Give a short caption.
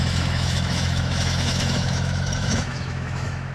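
Small farm tractor's engine running steadily with a deep hum, its level jumping up and down abruptly several times.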